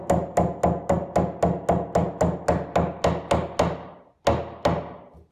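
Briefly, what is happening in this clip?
Hammer blows driving a redheart wedge into the slotted tenon of an African blackwood handle, locking it into a redheart mallet head. Two single blows.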